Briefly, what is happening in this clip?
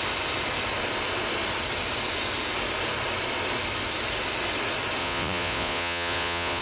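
Steady, loud roar of commercial kitchen equipment, with faint high whines.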